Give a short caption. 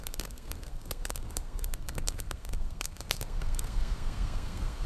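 Campfire crackling.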